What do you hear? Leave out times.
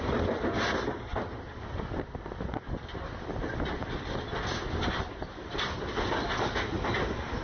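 Chepe passenger train rolling along the track, heard from inside a car. A steady low rumble of wheels on rails is broken by frequent irregular clacks and rattles.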